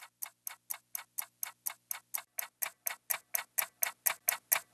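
Fast, even ticking like a clock, about four ticks a second, slowly growing louder.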